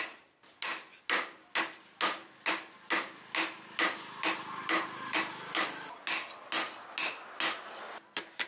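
Hand hammer blows on a red-hot leaf spring steel cleaver blade lying on a round steel anvil stake, forging it flat. The strikes are steady, about two or three a second, each with a short metallic ring, and end in a few quicker, lighter taps.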